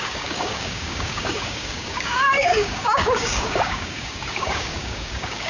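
Legs wading through shallow river water with a light splashing. About two seconds in, a high-pitched voice calls out twice in quick succession.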